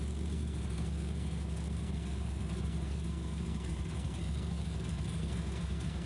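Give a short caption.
Chevy Silverado pickup's engine idling steadily as the truck is rolled off a flatbed trailer.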